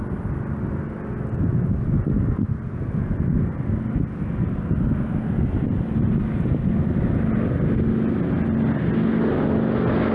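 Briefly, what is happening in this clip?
Multi-engine radial piston warbird taking off at full power.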